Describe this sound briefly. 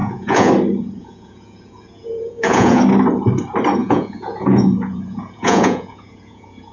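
Hitachi hydraulic excavator working loose soil with its bucket.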